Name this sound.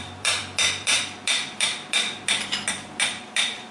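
ratchet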